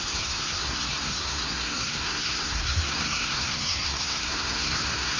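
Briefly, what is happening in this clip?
Steady hiss of a garden-hose spray nozzle on its mist setting, a fine water spray hitting a car's side window glass.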